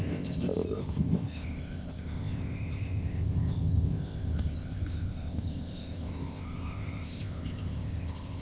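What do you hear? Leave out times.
Summer field ambience.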